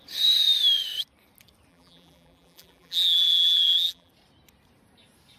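A high whistle sounding twice, each blast about a second long with sharp starts and stops; the first dips slightly in pitch at its end, the second holds steady.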